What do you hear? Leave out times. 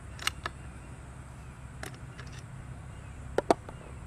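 Short, sharp clicks and clacks from handling and loading a .25 FX Wildcat MK2 Compact PCP air rifle: cycling the side lever and handling pellets.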